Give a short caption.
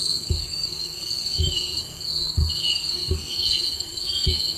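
Crickets chirping in a steady, evenly pulsed chorus, with scattered soft low thumps.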